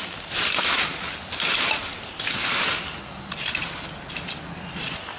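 Short-handled hand weeding tool scraping and digging into soil and dead leaves in repeated quick strokes, loosening the soil and tearing out weeds, with rustling of the roots and leaves. The strokes come roughly one a second and thin out about four and a half seconds in, followed by a single sharp click.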